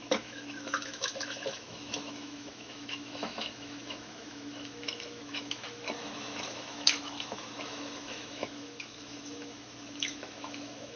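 Carbonated soda poured from a plastic bottle into a glass mug and fizzing, with clinks and knocks of the glass and bottle and small handling and eating clicks. A faint steady hum runs underneath.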